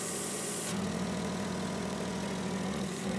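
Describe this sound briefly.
Smart ForTwo 451's three-cylinder engine idling steadily, heard close to its leaking exhaust.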